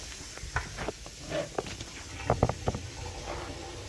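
Steady hiss of running tap water, let run to test a kitchen drain just cleared with a drain snake, with several short light knocks and clicks of handling scattered through it.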